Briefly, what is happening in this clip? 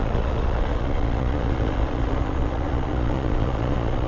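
Motorcycle engine running under way on a winding road, its note holding steady in stretches and dropping away and returning several times as the throttle is eased and reopened through the corners.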